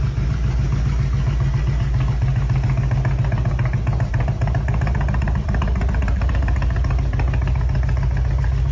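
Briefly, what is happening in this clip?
Carbureted 1450 cc Harley-Davidson Road Glide's Twin Cam 88 V-twin engine idling steadily.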